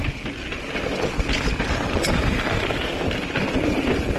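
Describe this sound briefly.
Mountain bike riding fast down a dirt singletrack: knobby tyres rolling and crunching over dirt and roots, with the bike rattling and clattering over bumps throughout and wind rushing past the microphone.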